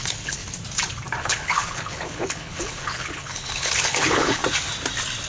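Bare feet squelching and sloshing through shallow mud and water, with scattered small clicks and rustles. A fuller, longer slosh comes about four seconds in.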